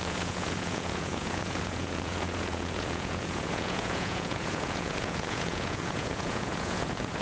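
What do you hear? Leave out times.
Tarot multicopter drone's electric motors and propellers running in flight, heard from the onboard camera as a steady hum with wind noise on the microphone.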